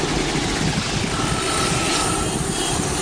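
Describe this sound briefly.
Steady, gusty wind rumble on the microphone of a bicycle moving at riding speed, mixed with road and tyre noise.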